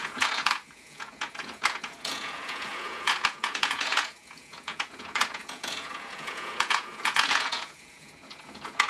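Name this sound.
LEGO ball machine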